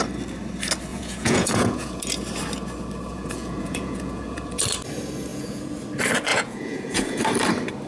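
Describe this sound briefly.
Small metal clicks, taps and scrapes of hands working on die-cast Matchbox Volkswagen Camper bodies, including a drill bit turned by hand to scrape out a damaged windshield opening. The clicks are irregular.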